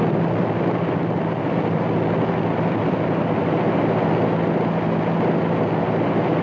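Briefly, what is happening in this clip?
Propeller aircraft engines droning.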